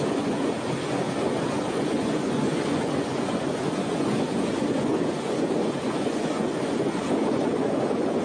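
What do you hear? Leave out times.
Steady rotor noise from the aircraft carrying the camera, heard from on board.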